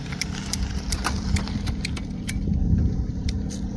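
Bicycle being wheeled and handled: a scatter of sharp, irregular metallic clicks and rattles over a steady low rumble.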